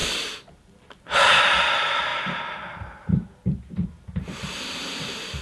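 A man taking slow, deep breaths close to the microphone to calm himself: a short breath at the start, then a long one that fades out over a second and a half, then a softer one near the end, with a few faint low knocks in between.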